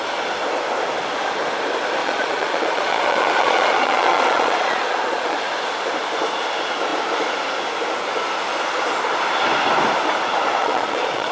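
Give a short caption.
Freight train hauled by SBB electric locomotives passing at speed.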